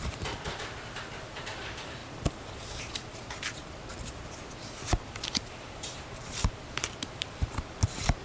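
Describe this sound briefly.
Pokémon trading cards being handled and slid one by one through a stack of cards in the hand.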